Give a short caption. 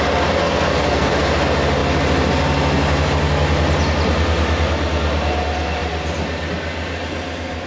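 JR Kyushu KiHa diesel railcar pulling away from the station, its diesel engine running and working harder as the train accelerates.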